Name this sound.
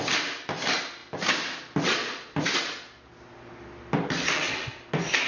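paint scraper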